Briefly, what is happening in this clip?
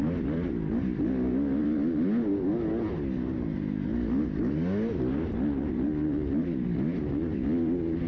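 2025 Kawasaki KX250X's 249 cc four-stroke single-cylinder engine heard on-board while the dirt bike is ridden along a trail.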